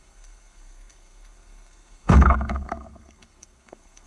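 Band-powered speargun fired underwater about two seconds in: one sudden loud crack as the rubber bands release and the shaft is driven into a large barracuda, dying away in under a second. Faint underwater ticking and crackle before the shot.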